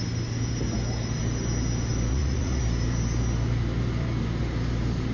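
Toronto subway train heard from inside the car as it slows into a station: a steady low rumble, with a faint high whine that fades out about two-thirds of the way through.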